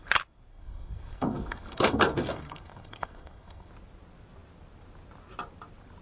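Sharp knocks and handling noise while a hooked fish is landed into a small boat: one loud click about half a second in, then a burst of knocking and rustling around two seconds in, over a low rumble.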